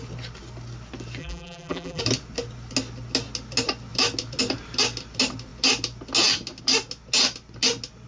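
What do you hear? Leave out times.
Screws and a hand tool clicking and scraping against 3D-printed plastic CNC parts as hardware is fitted and tightened: a few scattered clicks.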